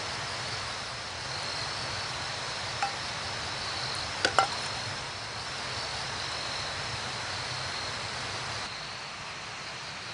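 Forest ambience at night: a steady high insect trill with a low hum beneath, and a few sharp clicks about halfway through.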